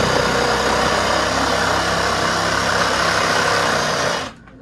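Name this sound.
reciprocating saw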